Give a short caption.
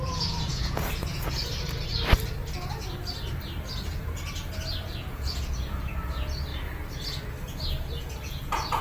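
Small birds chirping again and again, short high calls, over a steady low background hum.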